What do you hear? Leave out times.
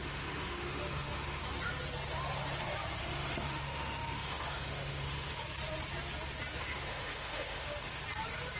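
Outdoor forest ambience: a steady high insect-like drone over a continuous low rumble.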